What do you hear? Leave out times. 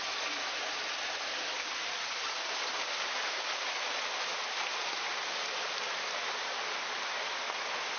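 Stormwater running through a gross pollutant trap: water pouring from outlet pipes and rushing down a rock-lined channel, a steady hiss of running water with no let-up.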